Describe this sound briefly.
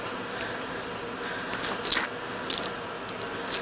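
A pot of boiling water over a steady hum, broken by sharp cracks that come more and more often: an egg's shell cracking as it boils.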